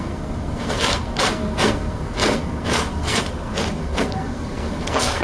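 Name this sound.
paper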